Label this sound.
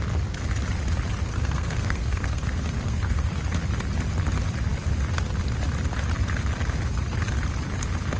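cat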